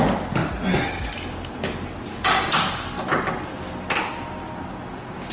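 Metal tools and parts clanking and rattling against metal in a series of sharp knocks, loudest right at the start and about two seconds in.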